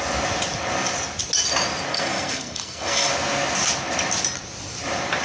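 Metal spoons clinking and scraping against ceramic bowls and plates as people eat, with one sharper ringing clink about one and a half seconds in.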